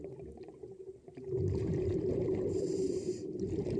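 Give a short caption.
Scuba diver breathing through a regulator underwater.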